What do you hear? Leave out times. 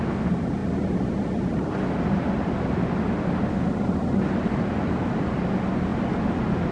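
A steady low mechanical drone with an even hiss over it. No bird calls stand out.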